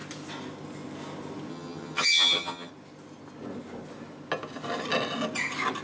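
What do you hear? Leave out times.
Metal spatula scraping and tapping against a nonstick frying pan as it cuts through fried eggs, in separate strokes.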